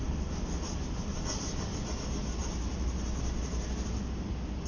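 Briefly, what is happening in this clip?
Pencil strokes scratching and rubbing across paper on a drawing board, mostly faint.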